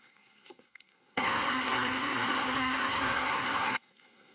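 Countertop blender running at full speed, puréeing chopped apple, pear, onion, garlic and ginger with broth. It starts abruptly about one and a half seconds in, runs as a loud, steady whir with a constant hum for a little over two seconds, and cuts off suddenly.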